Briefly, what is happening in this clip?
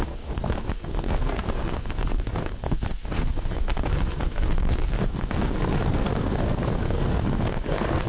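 Strong wind buffeting the microphone: a loud, low, rumbling roar that gusts up and down throughout.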